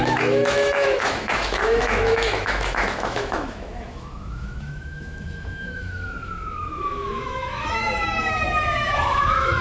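An acoustic guitar's last chord rings out under a short burst of applause with a cheer, which dies away about three and a half seconds in. Then a siren wails, rising and falling in pitch and growing louder toward the end.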